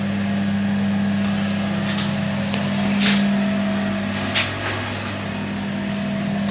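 A steady low hum, with a few faint, brief swishes of the phone being handled as it moves.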